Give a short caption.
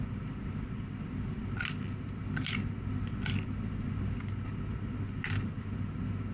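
A husky chewing a dried lamb's ear with fur on, its teeth cracking the tough ear in about six sharp, irregular crunches.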